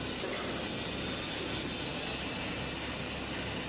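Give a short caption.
Four-roll CNC plate rolling machine running with a steady hiss.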